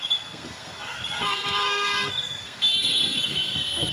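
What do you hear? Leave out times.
Vehicle horns honking in slow traffic over a steady rumble of engines and tyres on a waterlogged road.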